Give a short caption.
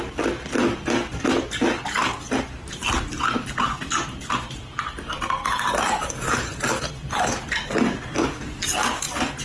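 Ice being bitten and chewed, a fast run of sharp crisp cracks and crunches.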